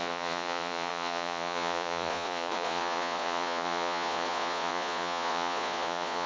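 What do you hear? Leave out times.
Mountain stream rushing over cobbles and shallow riffles.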